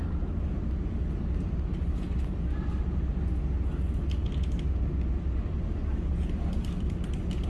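A Star Ferry passenger ferry's engine runs with a steady low drone as the boat pulls away from the pier.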